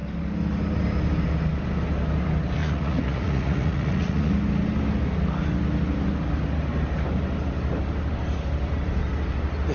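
A motor running with a steady low hum.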